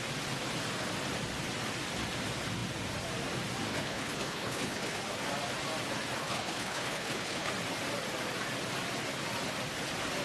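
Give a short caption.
Heavy rain, with water pouring off a roof edge in streams and splashing onto a tiled patio: a loud, steady rush of water.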